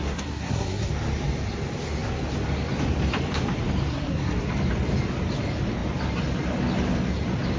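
Steady low rumble inside a moving aerial cable car cabin as it travels along its cable, with a couple of faint clicks a little over two and a half seconds in.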